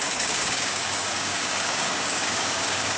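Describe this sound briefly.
Lawn tractor's 21 hp Briggs & Stratton Intek engine running steadily.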